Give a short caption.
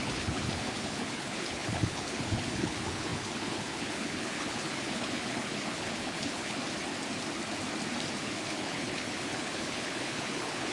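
Steady heavy rain falling on a yard, a continuous even hiss.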